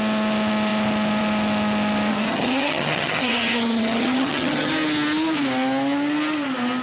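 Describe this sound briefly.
Drag race car engine revving hard in repeated swells during a burnout, its pitch swinging up and down.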